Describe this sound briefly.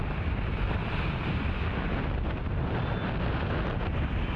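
Loud, steady wind buffeting the microphone of a phone filming from a moving two-wheeler, with road and traffic noise mixed in.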